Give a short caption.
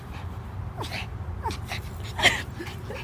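Small dogs, a Pomeranian and a little white long-haired dog, playing together and giving a few short, high vocal sounds.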